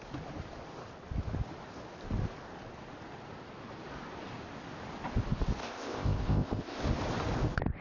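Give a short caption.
Rushing whitewater around a kayak running a river rapid, growing louder as the boat drops into the white water, with wind buffeting the camera's microphone in low gusts.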